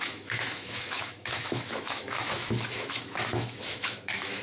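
Gloved hands kneading a moist chocolate crumb mixture in a plastic bowl: soft squishing and pressing, with a short light knock about once a second.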